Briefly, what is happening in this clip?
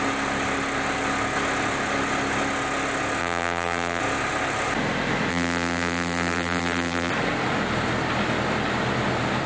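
Kaishan KG940A down-the-hole crawler drill rig running steadily, a constant machine hum with several held tones from its engine and hydraulic drive.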